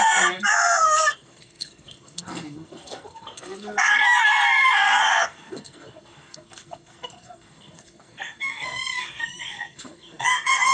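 Roosters crowing, four crows spaced a few seconds apart, the third fainter than the others and the last running on past the end.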